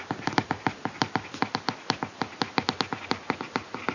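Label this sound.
stylus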